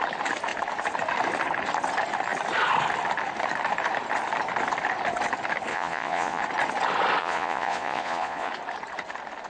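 Many clattering steps on a hard street as a group moves along, with a murmur of crowd voices that swells twice.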